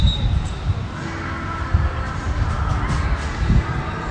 Walking into the sports complex
Guatemala, 10 July 2010